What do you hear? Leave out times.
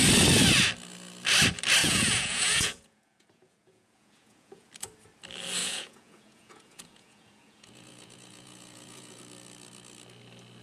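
Cordless drill with a bit holder driving the centre fastener of a steel damper disc into sheet metal.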